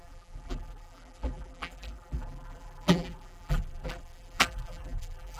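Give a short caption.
Irregular wooden knocks and thumps in an old house, a dozen or so.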